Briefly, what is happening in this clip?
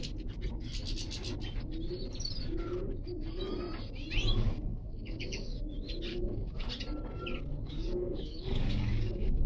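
Aviary birds calling: small finches chirping and twittering in quick high notes, over a repeated lower warbling call.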